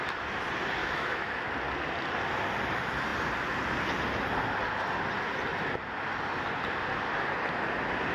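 Boeing 737-200's Pratt & Whitney JT8D turbofans in reverse thrust on the landing rollout: a loud, steady rushing jet noise.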